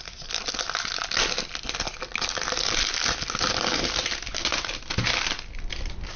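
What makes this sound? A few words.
shrink wrap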